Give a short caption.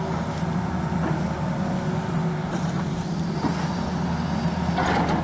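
Tata Hitachi tracked excavator's diesel engine running steadily under load as the machine digs. Its steel bucket strikes and scrapes rock several times, giving short sharp clanks and grinding.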